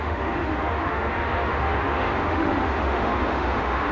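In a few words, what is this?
background rumble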